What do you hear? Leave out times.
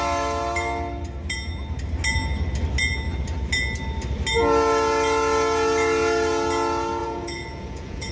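Diesel locomotive's air horn sounding a series of blasts.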